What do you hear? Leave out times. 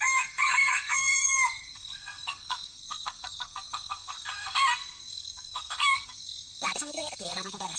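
Chickens calling in short bursts.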